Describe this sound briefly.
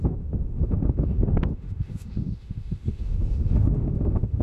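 Wind buffeting the camera's microphone: a loud, low, gusty noise that rises and falls throughout.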